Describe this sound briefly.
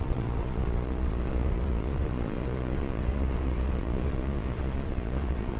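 BMW R1200GS flat-twin engine running at road speed under a heavy, steady low rumble of wind on the microphone.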